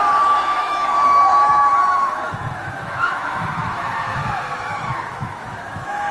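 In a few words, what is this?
man's wail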